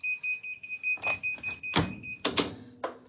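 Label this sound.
washing machine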